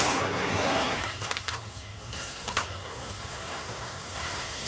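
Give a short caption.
Oxy-acetylene cutting torch hissing steadily as its oxygen jet cuts through steel plate, blowing molten slag out of the cut.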